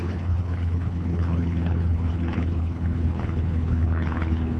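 A steady low engine drone, with the swish of footsteps through tall grass about once a second.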